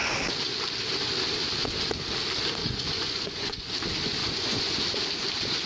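Heavy hailstorm with rain: a steady hiss of falling hail and rain, with several sharp knocks between about one and a half and three and a half seconds in as large, near golf-ball-size hailstones hit hard surfaces.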